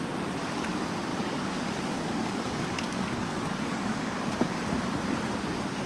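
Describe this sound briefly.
Steady rush of shallow river water running around the wader's legs and over the stones.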